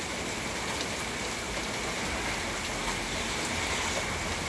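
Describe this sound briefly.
Steady rain falling, an even hiss with a few faint drip ticks scattered through it.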